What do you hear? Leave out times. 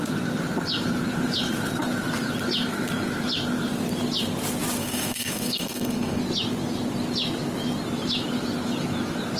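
Brown laying hens dust-bathing give a few low clucks.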